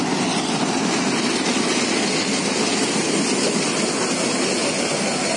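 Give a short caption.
A passenger train passing close by: a steady rush and rumble of its coaches rolling along the track.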